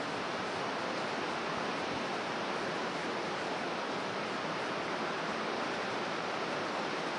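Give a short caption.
Rough storm surf breaking, a continuous even rush of water at a steady level.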